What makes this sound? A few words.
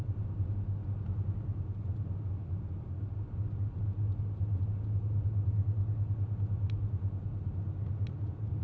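vehicle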